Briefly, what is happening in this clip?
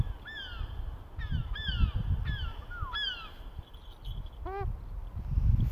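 Birds calling.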